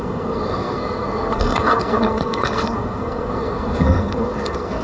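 Honey bees buzzing around an opened hive in a steady hum. A few sharp clicks come about one and a half seconds in, and a soft thump follows about three and a half seconds in.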